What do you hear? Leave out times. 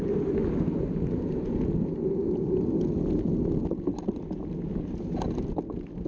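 Wind rushing over the microphone of a mountain bike on the move, a loud deep rumble.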